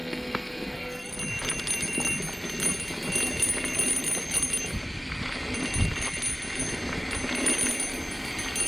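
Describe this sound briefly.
Mountain bike rolling along a dirt trail: steady tyre and riding noise with rattling, clicks and knocks from the bike.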